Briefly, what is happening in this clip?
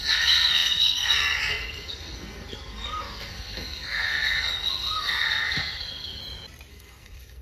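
Birds calling.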